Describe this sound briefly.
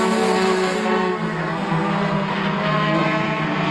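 A pack of four-cylinder compact race cars running hard on a short oval, several engines sounding at once.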